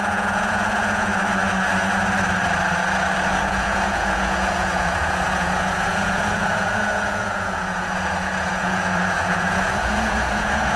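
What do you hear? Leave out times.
Blade 350 QX3 quadcopter's four brushless motors and propellers humming steadily in flight, heard from its onboard camera, the pitch wavering slightly as the throttle changes.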